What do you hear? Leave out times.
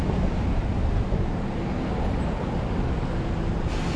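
City street traffic heard from a car driving along.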